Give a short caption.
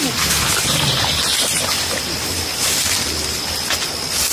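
Mountain gorilla giving short, low grunts, the soft contact calls gorillas use to keep in touch while foraging.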